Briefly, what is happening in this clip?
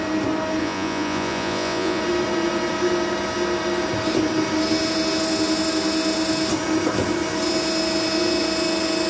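Forte SBA 241 twin-pillar horizontal bandsaw running: a steady motor hum.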